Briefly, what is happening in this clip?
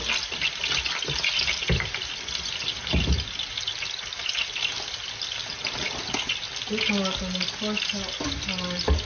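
Meat sizzling in a large skillet on the stovetop, a steady frying hiss throughout. Scattered sharp clicks and knocks come from a spatula scraping and tapping a stainless steel mixing bowl as batter is spooned out.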